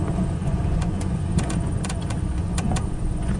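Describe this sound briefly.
Light aircraft engine idling while taxiing, heard from inside the cockpit, with scattered rattles and clicks.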